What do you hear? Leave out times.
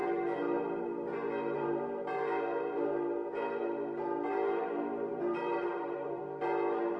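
Four 1949 Weule hard-cast-iron church bells, tuned d', f', g' and b', ringing together, their strokes overlapping in a continuous peal. The bells' strike tones are badly out of line with one another, a sign of their worn-out state.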